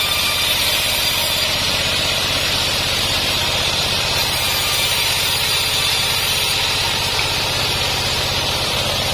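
Band sawmill running under load, its blade ripping a waru-wood plank lengthwise into rafter strips: a steady, rhythmically pulsing low machine hum with an even cutting hiss over it.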